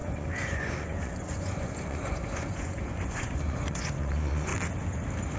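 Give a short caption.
Crows cawing several times over a steady low outdoor rumble.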